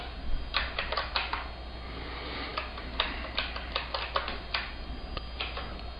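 Keys being pressed in an irregular run of short clicks as a sum is worked out, over a faint steady low hum.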